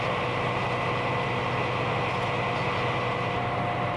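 Heavy emergency-vehicle engine running steadily: a constant low drone with a thin, steady whine above it.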